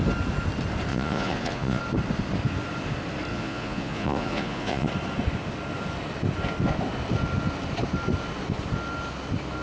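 Reversing alarm of a heavy construction machine: a steady high beep repeating about twice a second, over diesel machinery running, with scattered sharp knocks, the loudest about one and a half seconds in.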